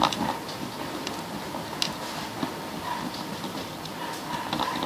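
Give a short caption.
A stick stirring thick glue-and-laundry-powder slime in a small cup, making quick faint clicking taps.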